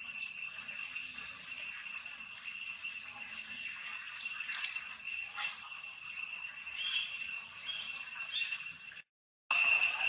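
A steady, high-pitched drone of insects, held on two even tones. About nine seconds in it cuts out for half a second, then returns louder.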